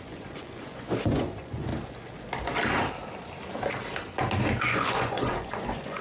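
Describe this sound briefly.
A utensil stirring and tossing spaghetti with mussels in a frying pan: irregular knocks, clicks and scrapes against the pan, some sharper clacks among them.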